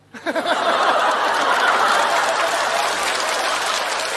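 Studio audience laughing and applauding, starting about half a second in after a brief hush and then holding steady.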